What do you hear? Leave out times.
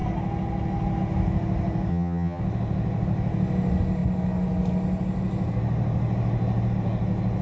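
Tow truck's engine running steadily.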